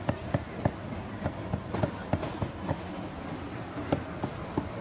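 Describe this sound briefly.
Cleaver chopping fried chicken on a wooden chopping block.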